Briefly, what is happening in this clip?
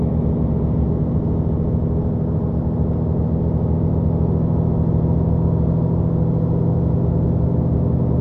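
The rear-mounted engine and Voith automatic gearbox of a Mercedes-Benz O530 Citaro bus running steadily, heard from inside the cabin directly above the engine compartment.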